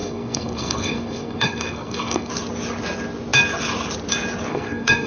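A spoon stirring thick shrimp fritter batter in a glass mixing bowl: a soft wet scraping, with a few sharp clinks as the spoon strikes the glass, the loudest about 1.3, 3.3 and 5 seconds in.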